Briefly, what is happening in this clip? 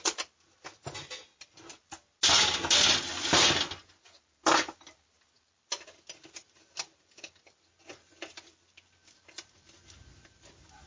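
Handling noise of a dismantled angle grinder's plastic housing, wiring and small tools on a workbench: scattered clicks, taps and short rattles.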